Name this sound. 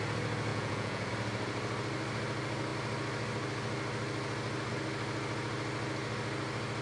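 motorcycle engine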